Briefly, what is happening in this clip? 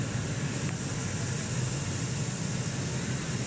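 MISSILECNC M5S CNC router and oscillating-knife cutting table running: a steady low hum with a high hiss over it, with no distinct strokes or changes.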